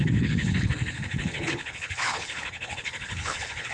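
Nelore cow, cast and roped on its side, breathing heavily; the loudest breaths come in the first second or so, then ease off.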